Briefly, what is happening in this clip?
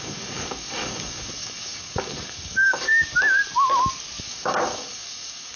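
Bacon sizzling in a cast iron skillet while a knife cuts an onion on a wooden cutting board.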